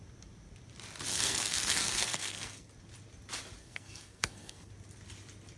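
Packing paper crinkling for about a second and a half, followed by a few light clicks and one sharp tap.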